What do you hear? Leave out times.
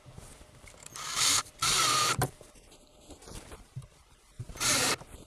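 Cordless drill driving screws into the crib's corner posts: two bursts of the motor.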